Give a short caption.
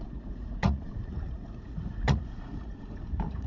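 Small boat rocking on choppy sea.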